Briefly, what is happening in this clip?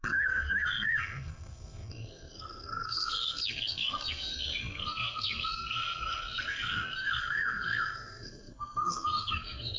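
Small birds chirping and singing in short, varied phrases over a steady high hiss.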